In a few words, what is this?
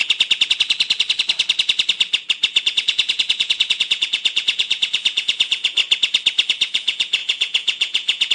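bird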